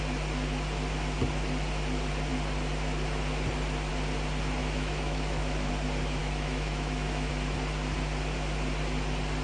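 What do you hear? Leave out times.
Steady fan-like hum and hiss of background noise, unchanging throughout.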